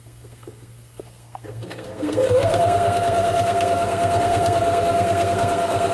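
Janome electric sewing machine starting up about one and a half seconds in, after a few faint clicks of fabric handling: its motor whine rises briefly, then settles into steady running with a rapid, even stitching rhythm as it sews a topstitch seam through the layered fabric.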